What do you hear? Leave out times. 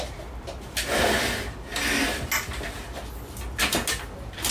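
Cloth wiping a ceiling fan blade in several short rough rubbing strokes.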